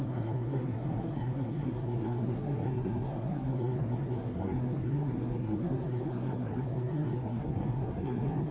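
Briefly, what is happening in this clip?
Steady low drone of a jet airliner's cabin in flight: engine and airflow noise heard from inside the cabin, unchanging throughout.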